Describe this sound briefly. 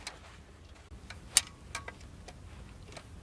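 Camping gear being unpacked and set up by hand: scattered light clicks and knocks.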